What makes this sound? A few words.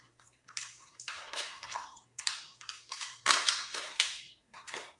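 plastic packaging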